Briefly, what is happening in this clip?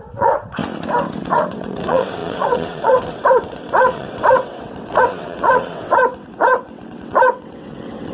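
A Husqvarna 120 Mark II two-stroke chainsaw running.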